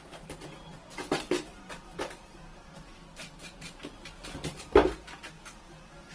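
Scattered knocks and scrapes as a whole concrete block is handled and laid on fresh mortar, with one loud thud about four and a half seconds in as the block is set down.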